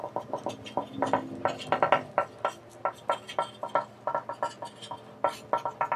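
Marker writing on a glass lightboard: a quick run of short, squeaky strokes and taps, several a second, as an equation is written out.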